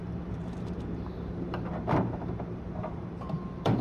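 Two sharp clicks, about two seconds in and again near the end, as the spray bar's twist-lock electrical plug is handled and fitted, over a steady low hum.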